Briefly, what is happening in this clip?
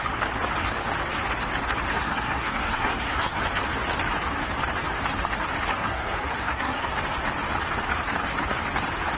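Steady, unbroken rush of water from floodwater running fast over a road, with no change in level.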